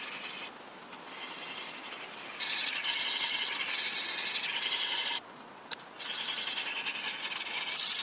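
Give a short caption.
Axe edge being honed on a round sharpening stone fixed into a carved stick: steady gritty scraping in long runs.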